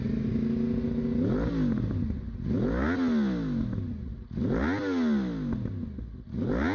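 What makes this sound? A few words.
motorcycle engine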